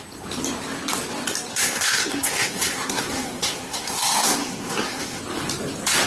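Pani puri being eaten fast: crisp hollow puri shells crunching and the spiced water slurped in, in irregular crunches and slurps.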